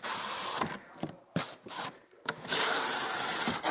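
Plastic bags and bubble wrap rustling and crinkling as a hand rummages through them inside a cardboard box, in two longer bursts with shorter scrapes between.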